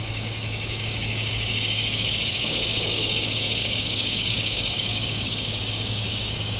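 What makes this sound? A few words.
cicada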